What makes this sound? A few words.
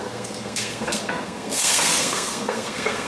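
breathing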